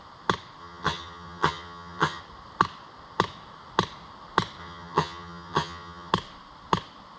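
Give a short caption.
Hand hammer striking rock, breaking out mineralised quartz from a seam.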